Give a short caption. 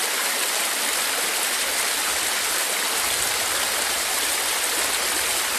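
Steady rush of flowing stream water, an even hiss with no separate events.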